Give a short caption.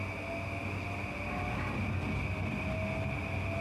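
JR East E235 series electric train accelerating, its SiC-VVVF inverter and traction motors giving a whine that rises steadily in pitch over the rumble of the wheels on the rails.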